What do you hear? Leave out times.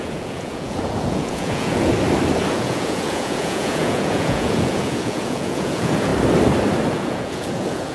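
Sea waves washing in with some wind.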